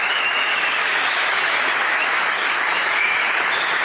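Audience applauding steadily, with a thin high tone running above the clapping.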